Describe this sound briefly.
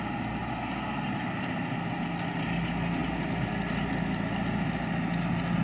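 Landini 4-070 tractor's diesel engine running steadily as it tows a working manure spreader.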